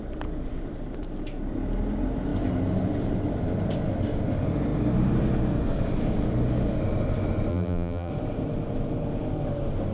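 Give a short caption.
Mercedes-Benz Citaro Facelift city bus's diesel engine pulling under acceleration, its pitch climbing and falling as it works through the gears.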